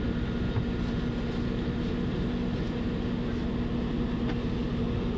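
Steady drone of a moving vehicle heard from inside, a constant low hum over road noise.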